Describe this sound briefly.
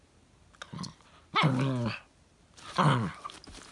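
Chihuahua–miniature pinscher mix puppy giving one short, sharp bark.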